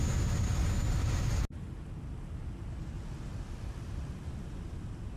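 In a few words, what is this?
volcano eruption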